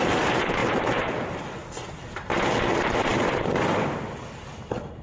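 A string of firecrackers going off in a dense, rapid crackle, in two long bursts with a short lull between, fading out near the end. The sound drops out for a moment just before the first burst.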